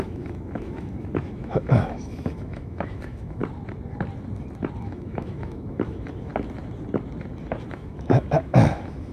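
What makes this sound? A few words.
footsteps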